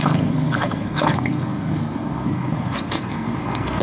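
Light water sloshing and dripping in a plastic basin as a wet puppy is washed, in a few short splashes, with a sharp click about four seconds in.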